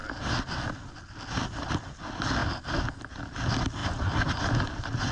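Footsteps and legs pushing through tall dry grass and weeds: uneven swishing and crunching of brushed stems, with low rumbling wind noise on the microphone.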